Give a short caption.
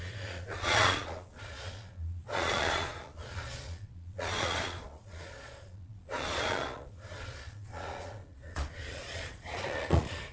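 A man breathing hard and gasping from exertion during burpees.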